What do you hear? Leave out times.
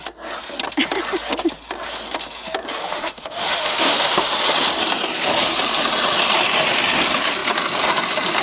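Footsteps crunching on packed snow, a continuous run of crunches and scuffs from walkers.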